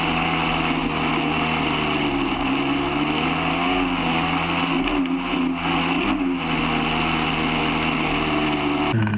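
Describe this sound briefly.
Two-stroke Sea-Doo personal watercraft engine running at speed over a rush of water spray and wind, its pitch dipping and recovering several times as the throttle eases and picks up again.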